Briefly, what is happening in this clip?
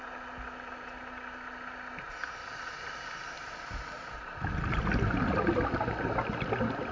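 Underwater sound of scuba exhaust bubbles: a steady faint hum with a few high tones.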